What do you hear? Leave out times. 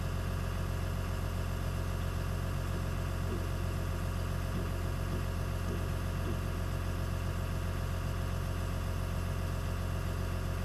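Cat 315C L hydraulic excavator's diesel engine idling steadily, heard from inside the operator's cab as a deep, even hum.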